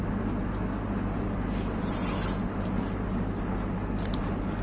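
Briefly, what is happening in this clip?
Nylon paracord rustling and scraping as it is handled and tucked through a woven bracelet, with a few light clicks, over a steady low hum.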